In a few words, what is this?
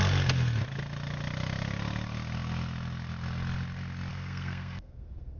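ATV engine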